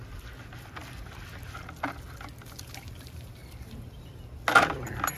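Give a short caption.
Gulls calling.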